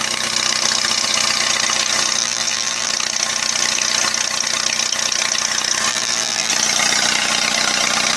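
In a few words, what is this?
truck engine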